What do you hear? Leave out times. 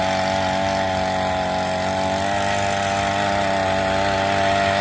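Brush cutter's small petrol engine running steadily at high speed, driving a rotary tiller attachment through soil.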